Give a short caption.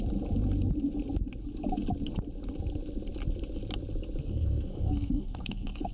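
Underwater ambience picked up by a submerged camera: a steady low water rumble with many scattered sharp clicks and crackles.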